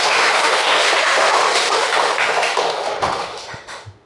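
A class of schoolchildren applauding, many hands clapping together. The clapping fades over the last second or so and stops just before the end.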